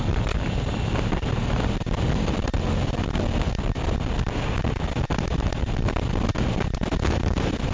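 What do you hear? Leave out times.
Touring motorcycle riding steadily at road speed, its engine drone mixed with a steady rush of wind on the onboard microphone.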